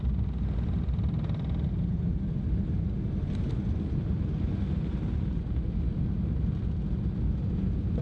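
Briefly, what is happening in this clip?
Jet airliner cabin noise heard from inside the cabin: a loud, steady low rumble of engines and airflow as the plane speeds past runway lights.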